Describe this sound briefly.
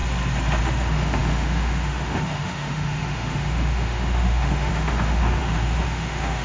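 Diesel engines of hydraulic crawler excavators running steadily as the machines work in deep mud, with a few short knocks and squeals from the working machines.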